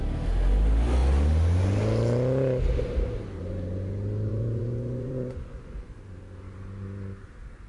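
Mini Cooper S R56's turbocharged 1.6-litre four-cylinder on its stock exhaust, accelerating hard: the pitch rises, breaks at a gear change about two and a half seconds in, and rises again. Near the middle it drops to a lower, steady note, then fades away.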